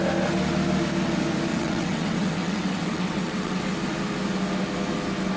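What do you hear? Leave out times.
Volkswagen W12 engine idling steadily, heard at its twin exhaust tips.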